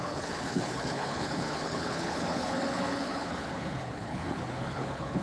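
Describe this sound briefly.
Golf cart driving on pavement: steady motor and road noise with a low hum that shifts in pitch, and a few short knocks from bumps or rattles.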